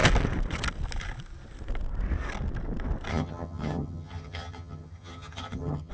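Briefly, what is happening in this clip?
Model rocket's D12 solid-fuel motor hissing under thrust, with a tone falling in pitch.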